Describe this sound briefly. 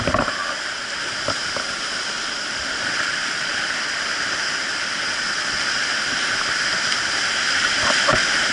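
Whitewater rapid rushing steadily around the boat, growing a little louder as it runs the drop.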